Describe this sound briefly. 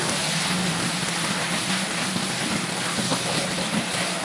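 Thick sweet-and-sour sauce boiling in a pan: a steady bubbling hiss, with a faint low hum underneath.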